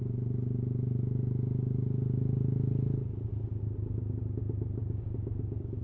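Yamaha R15 V3's single-cylinder engine, fitted with an aftermarket exhaust, running steadily under throttle while riding. About three seconds in the throttle is rolled off, and the engine note drops and turns uneven.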